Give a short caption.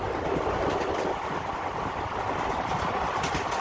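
Passenger train coach running along the track: a steady rumble of wheels on rail with faint clickety-clack.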